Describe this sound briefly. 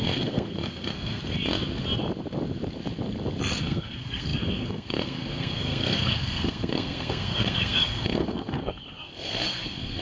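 Crowd chatter around a trials motorcycle.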